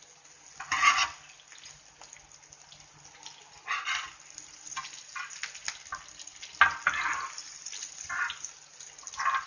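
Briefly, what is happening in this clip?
Omelettes frying in hot oil on a flat griddle (tawa).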